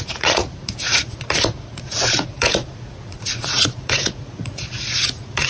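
Pokémon trading cards slid and flipped one by one in the hands: faint, irregular swishes of card stock rubbing over card, with light taps.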